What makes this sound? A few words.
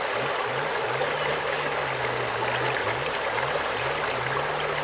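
stream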